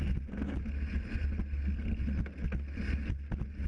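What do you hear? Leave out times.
Mountain bike riding a dirt and leaf-covered trail, heard from a camera mounted on its frame: a steady low rumble of wind on the microphone and tyres on the ground, with many small clicks and rattles from the chain and frame over bumps.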